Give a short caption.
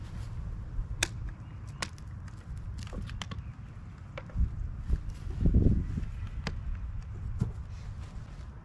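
Scattered clicks and knocks of hand work as fittings are taken off by hand.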